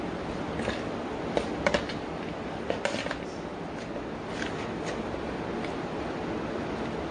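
Seasoned goat meat being mixed in a plastic bowl, by hand and then with a spoon: scattered light clicks and taps over a steady background hiss.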